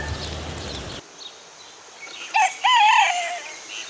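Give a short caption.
Roosters crowing.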